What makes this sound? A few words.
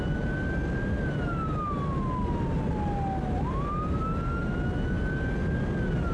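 siren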